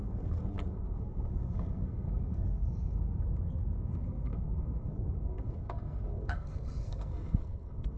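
Steady low wind rumble buffeting the microphone over open water, with a few faint light clicks.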